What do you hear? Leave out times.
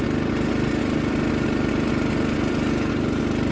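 An engine running steadily.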